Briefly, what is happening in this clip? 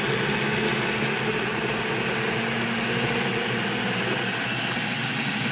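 Hamilton Beach countertop blender running steadily at speed, puréeing dry dog kibble soaked in water with blueberries into a thick, smooth slurry.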